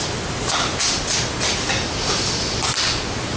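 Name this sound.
clicks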